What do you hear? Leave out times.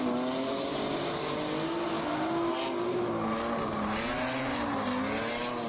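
BMW 3 Series drift cars sliding sideways, their engines revving up and down hard in quick bursts, with tyre squeal underneath. Early on the sound fades away.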